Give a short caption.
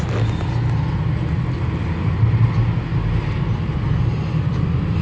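Steady low background rumble.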